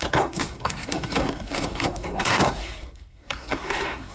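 Stiff clear plastic packaging crinkling and rustling as it is pulled off a disc-bound paper planner, with a run of light clicks and taps from handling the planner. The loudest crinkle comes about halfway through.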